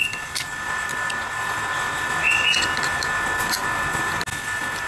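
Small sharp clicks and taps of a screwdriver and metal parts against a spinning reel's bail arm as its screw is driven in, the loudest about half a second in, over a steady faint high whine.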